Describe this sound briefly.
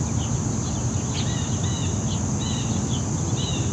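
Outdoor ambience of insects trilling in a steady, high, even drone.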